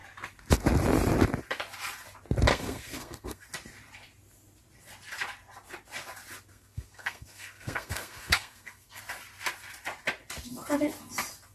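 Rustling and clicking of a CD case being handled and its paper booklet being opened and leafed through, with two louder rustles about a half and two and a half seconds in.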